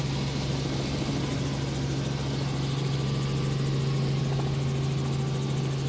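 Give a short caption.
Helicopter in flight, heard from inside the cabin: a loud, steady low drone of engine and rotor that stays even throughout.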